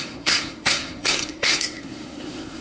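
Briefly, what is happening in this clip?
Wire brush scrubbing a hot forged steel leaf on the anvil.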